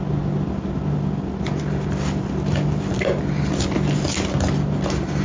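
Hands and a plastic measuring spoon working sticky glitter-glue slime in a plastic mixing bowl. Small irregular clicks and soft squelchy taps start a couple of seconds in, over a faint steady low hum.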